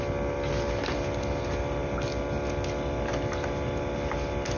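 Steady, even-pitched engine hum with a low rumble beneath it, and a few faint clicks, the clearest about a second in.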